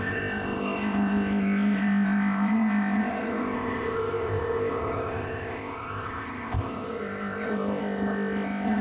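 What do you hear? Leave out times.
Hydraulic baling press's power unit (electric motor and pump) running with a steady humming drone.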